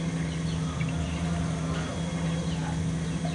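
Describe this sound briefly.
Outdoor background sound: a steady low hum with scattered faint bird calls.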